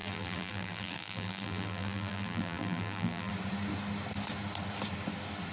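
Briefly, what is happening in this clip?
Plastic bubble-wrap packaging crinkling and rustling as it is handled and squeezed, with a few sharp plastic snaps.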